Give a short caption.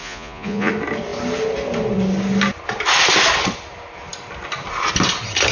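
Irregular clinks, clicks and rattles of metal and plastic faucet and drain parts being handled and fitted to a vanity sink top.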